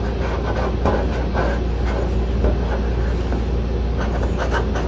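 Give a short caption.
Felt-tip permanent marker tracing around a gasket on blue painter's tape: faint, short scratching strokes with a steady low hum underneath.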